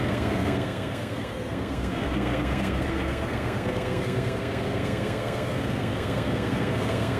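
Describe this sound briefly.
Isuzu KC-LV380L route bus's V8 engine heard from inside the cabin.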